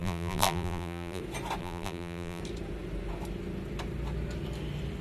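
Sharp metallic clicks and knocks of hand tools and engine parts being handled, the loudest about half a second in and a few more over the next seconds, over a steady low mechanical hum.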